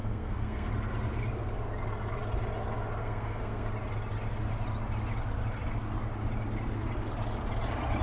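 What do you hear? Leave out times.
BR Class 45 diesel-electric locomotive No. 45108 hauling a train of coaches: its Sulzer twin-bank diesel engine gives a steady low drone.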